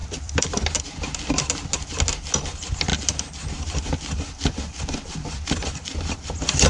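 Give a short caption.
A hand screwdriver turning a screw into a weatherproof outdoor outlet cover: irregular small clicks and scrapes of the tip on the screw and cover, over a low steady rumble. The screw does not seem to be biting.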